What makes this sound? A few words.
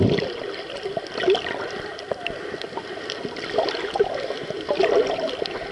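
water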